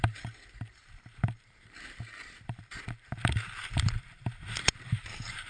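Snowboard scraping through snow with irregular thumps and knocks as the rider crashes and tumbles, snow spraying against the camera.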